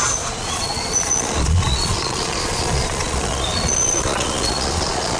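Flying insects buzzing outdoors, with a few short, high bird chirps now and then. About one and a half seconds in there is a brief low rumble, the loudest moment.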